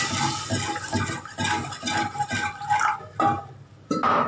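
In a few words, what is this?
roux sizzling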